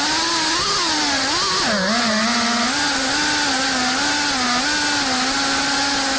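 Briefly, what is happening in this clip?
3.5-inch FPV quadcopter's brushless motors and propellers whining.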